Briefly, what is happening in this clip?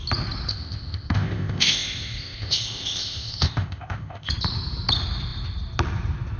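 A basketball dribbled on a hardwood gym floor, a long irregular run of sharp bounces, with short high squeaks of sneakers on the floor as the players cut and drive.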